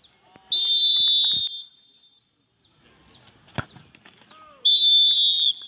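A referee's whistle gives three long, shrill blasts of about a second each: about half a second in, about four and a half seconds in, and near the end. In a penalty shootout each blast signals the next taker to shoot. About three and a half seconds in there is a single thud as a football is kicked, and players shout briefly between the blasts.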